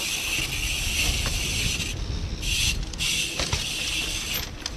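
Mountain bike rear hub freewheeling: a fast buzzing ratchet while coasting, breaking off twice and stopping near the end, over a low rumble.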